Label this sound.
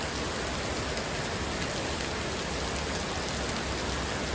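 rain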